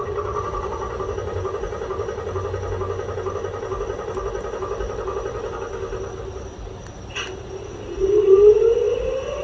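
Model electric locomotive's sound decoder, class 194: a steady hum with a slight pulsing, a short click about seven and a half seconds in, then a louder rising whine as the traction sound winds up.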